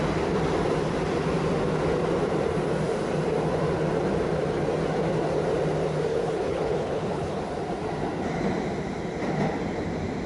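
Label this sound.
subway train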